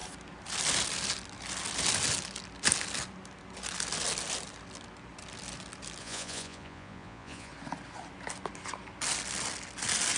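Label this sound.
plastic packaging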